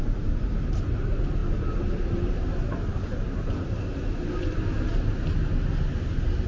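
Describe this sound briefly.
Road traffic.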